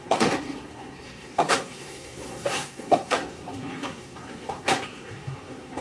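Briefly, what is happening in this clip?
Kitchen knife chopping sea squirts on a plastic cutting board: a string of sharp, irregular knocks of the blade striking the board.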